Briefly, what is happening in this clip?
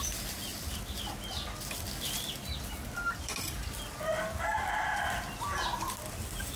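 Chickens clucking and calling at intervals, over scattered light clicks and taps of metal tongs turning food on a wire grill.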